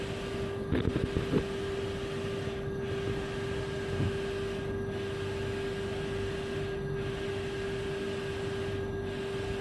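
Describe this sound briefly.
Wide-format inkjet printer running.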